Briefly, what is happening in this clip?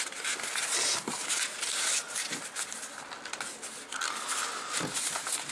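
Sheet of paper being rolled and creased by hand around a paper tube, crinkling and rustling in short, irregular bursts.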